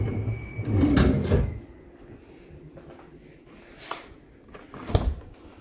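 A kitchen drawer with a plastic cutlery tray rumbles along its runners, slid open and shut, with a faint squeal over the slide. A few sharp clicks and a clunk follow as a Siemens integrated dishwasher's door is released by its handle and pulled open.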